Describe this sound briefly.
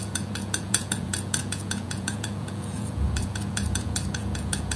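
Metal palette knife working thick acrylic paint on a smooth surface.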